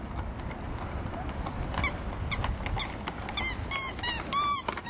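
Squeeze-horn squeaker in the Hello Kitty figure on a child's tricycle handlebar squeezed again and again: short squeaks, each rising then falling in pitch. They start about two seconds in and come quicker toward the end, over a steady low rumble.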